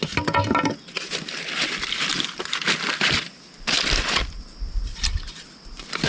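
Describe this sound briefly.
Aluminium foil packet crinkling and rustling in irregular bursts as it is prodded and shifted with a stick on campfire coals, with scattered sharp clicks.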